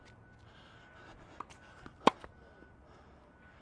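A tennis ball being hit with a racket: one sharp pop a little over two seconds in, with a few fainter ticks shortly before and after it.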